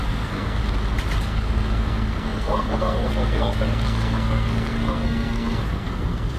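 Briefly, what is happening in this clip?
Inside a double-decker bus.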